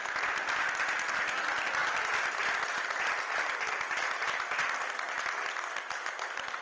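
Audience applauding: a dense, steady clapping that eases off slightly near the end.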